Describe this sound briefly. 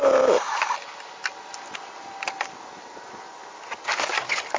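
VW-based dune buggy's engine running while driving.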